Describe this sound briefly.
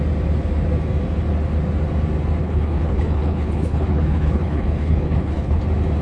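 Steady low drone inside a parked airliner's cabin, with a faint steady hum higher up.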